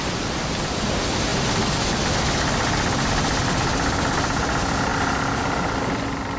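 A loud, steady rushing noise with a faint hum under it, fading out near the end.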